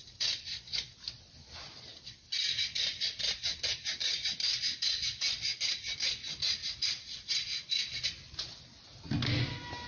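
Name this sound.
scissors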